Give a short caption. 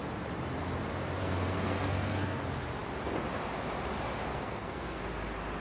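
Road traffic.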